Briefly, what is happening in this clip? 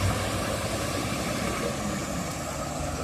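Coach buses' diesel engines running as the buses pull away: a steady low engine hum.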